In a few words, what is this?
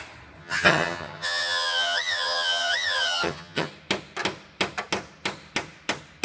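hammer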